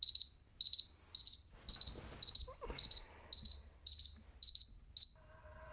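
Smartphone alarm beeping in quick groups of a few high beeps, a group about every half second. It stops suddenly about five seconds in as it is switched off.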